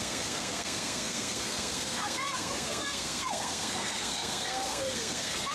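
Steady rush of a fast-flowing muddy stream, with water splashing as boys swim and thrash in it. From about halfway, boys' shouts and calls rise and fall over the water.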